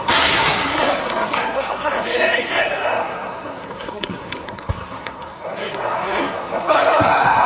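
Football players shouting to each other during play, loudest just after the start and again near the end. Scattered sharp knocks of the ball being kicked run between the shouts.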